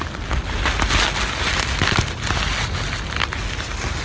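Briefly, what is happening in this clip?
Clear plastic and brown paper wrapping crinkling and rustling as it is pulled off a potted plant, with sharp crackles at irregular moments.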